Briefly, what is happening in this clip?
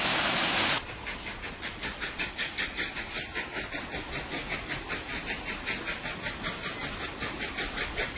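A waterfall's falling water rushing loudly and steadily at close range.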